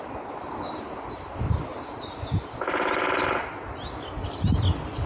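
A woodpecker drumming on a tree: one short, very rapid roll lasting under a second about three seconds in, the loudest sound. Small birds sing around it, with a run of repeated high notes before the roll and a few varied chirps after it, and a few low thumps.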